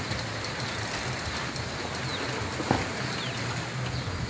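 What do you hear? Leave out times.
Wind rustling through the leaves of a bamboo grove.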